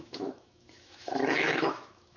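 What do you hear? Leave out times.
Chihuahua growling in short bursts.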